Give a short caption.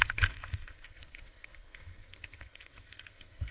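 Mountain bike descending a rough dirt trail at speed, heard close up from the rider's action camera: a constant rumble of tyres and wind with the bike rattling and clattering over ruts and roots, and sharp knocks from hard hits.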